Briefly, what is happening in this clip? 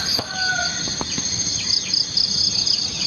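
An insect's steady, rapidly pulsing high trill over many short bird chirps.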